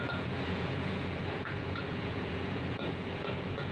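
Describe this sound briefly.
A metal ladle clanking and scraping against a wok while noodles are stir-fried over a gas flame.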